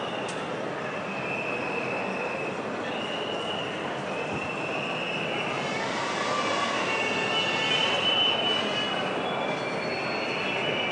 Zagreb, demonstrations for Varsavska - against devastation
demonstrations in center of Zagreb against devastation of the public pedestrian zone for private interest